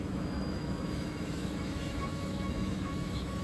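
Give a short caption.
Router spindles of a four-axis CNC mortise-and-tenon milling machine running and cutting into clamped wooden blanks. It makes a steady machine hum.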